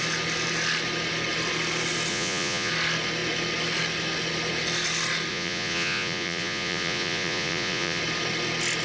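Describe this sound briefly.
Wood lathe running with a steady hum while a hand-held turning chisel cuts a spinning wooden rolling pin, a continuous scraping cut.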